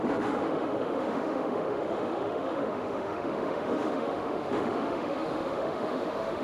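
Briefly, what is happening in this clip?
Moscow Metro train of Ezh-3/Ezh-6/Em-508T cars running between stations, heard from inside the car: a loud, steady rumble of wheels and running gear with a faint whine, and a few sharp knocks from the wheels over rail joints.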